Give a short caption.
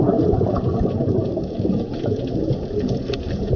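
Underwater sound picked up through the camera's housing: a steady low rumble with scattered small clicks.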